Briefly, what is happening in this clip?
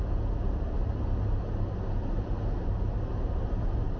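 Steady cabin road noise of a car driving at highway speed on a snow-dusted road: a low, even rumble of tyres and engine with a steady low hum.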